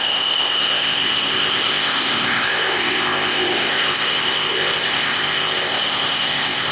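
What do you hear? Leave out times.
DeWalt DW331K 6.5-amp corded top-handle jigsaw cutting through the edge of a countertop with its speed turned up. The motor and blade make a steady high whine with constant loudness.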